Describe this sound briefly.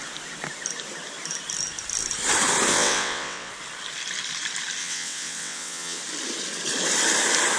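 Sea waves washing against wooden groyne posts.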